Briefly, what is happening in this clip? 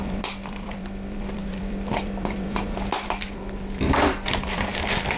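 Irregular crinkling and crackling with small snaps as a Phalaenopsis orchid is worked free from its pot by hand, pulling at moss, roots and pot.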